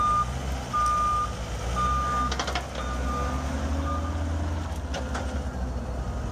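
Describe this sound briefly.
John Deere 329D compact track loader's 3.0 L four-cylinder turbo diesel running, its revs rising and falling as the loader works.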